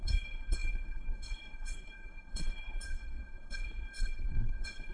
Czech Rep., Olomouc, Litovelska str., grade crossing
a grade crossing at night
Olomouc, Czech Republic